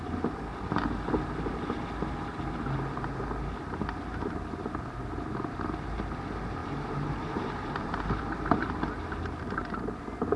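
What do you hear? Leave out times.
Wind rushing over the microphone of a wing-mounted camera on a hang glider in soaring flight. The noise is steady, with scattered light ticks and knocks.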